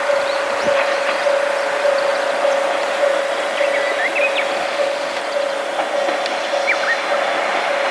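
Distant railway level-crossing alarm ringing, a single tone repeated about twice a second, with a few birds chirping.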